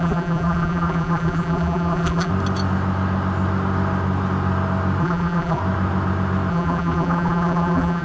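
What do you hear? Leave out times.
An engine running steadily at a constant speed.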